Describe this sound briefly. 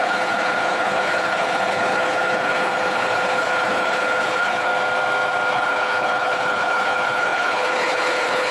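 Metal lathe running with a steady whine while taking a light skim cut along the outside of a 7075-T6 aluminum link bar.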